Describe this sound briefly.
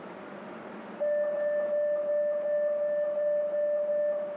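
Door-closing warning tone of a Lima Metro Series 9000 train.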